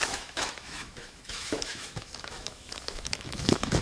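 Packaging rustling and crinkling as a laptop is lifted out of its cardboard shipping box and packing insert, a string of small irregular crackles with a louder cluster near the end.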